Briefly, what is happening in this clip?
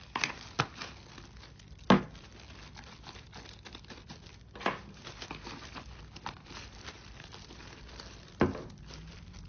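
Crinkling of clear disposable plastic gloves as hands work butter slime into small plastic containers.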